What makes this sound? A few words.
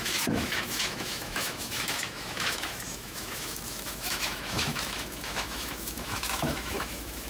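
kitten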